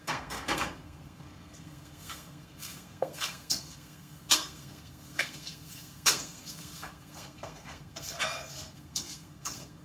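Metal kitchen utensils clinking and knocking against a cooking pot: irregular clatter with a few sharper knocks, over a steady low hum.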